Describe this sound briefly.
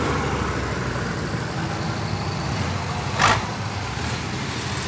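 Vintage tractor engines running as tractors pass one after another.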